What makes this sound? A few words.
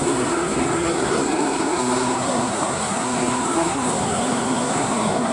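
truck engine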